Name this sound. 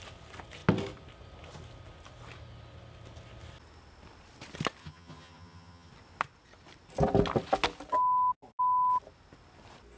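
saw and axe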